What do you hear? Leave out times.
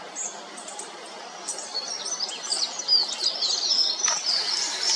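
Small forest songbirds singing and calling, with many quick, high chirps and trills overlapping, over a steady background hiss.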